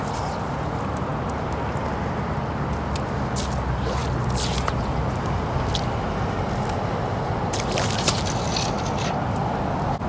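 Spey casting on a river: the fly line tearing off and slapping the water surface in short hissing, splashy bursts, several times and busiest near the end, over a steady low rumble.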